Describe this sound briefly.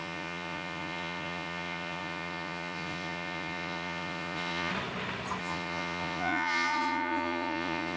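Horn of an approaching Indian electric multiple-unit train.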